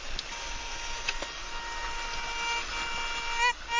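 Metal detector signalling a buried target. A steady beeping tone holds for a couple of seconds, shifts higher, then breaks into short rising-and-falling chirps near the end as the search coil sweeps back and forth over the spot. The signal is pretty loud.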